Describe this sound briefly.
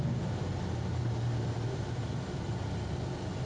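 Cabin noise inside a 2020 Gillig BRT hybrid-electric transit bus under way: steady drivetrain and road rumble.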